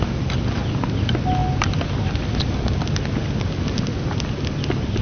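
Small fire of dry twigs and sticks crackling, with irregular sharp snaps scattered throughout.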